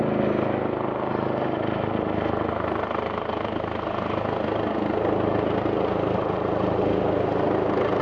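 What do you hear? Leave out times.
Rescue helicopter flying close overhead and hovering low: steady rotor beat with turbine whine.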